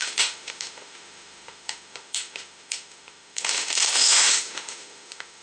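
Plastic Lego parts bag crinkling as it is handled, with scattered small crackles and a louder, longer crinkle about three and a half seconds in.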